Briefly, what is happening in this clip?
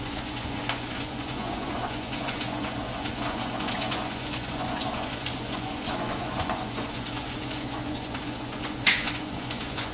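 Broccolini cooking undisturbed in a hot non-stick pan: faint sizzling and light crackles over a steady low kitchen hum.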